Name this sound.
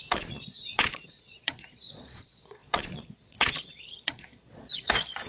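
gunshot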